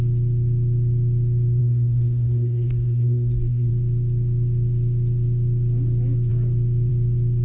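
A loud, steady low hum with a few higher overtones, unchanging throughout.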